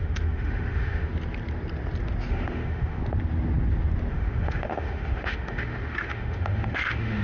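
Steady low outdoor rumble with scattered light clicks and scrapes, typical of handling noise and footsteps as a hand-held camera is carried across pavement.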